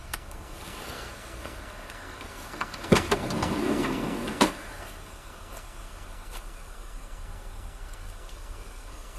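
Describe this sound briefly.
Van door mechanisms.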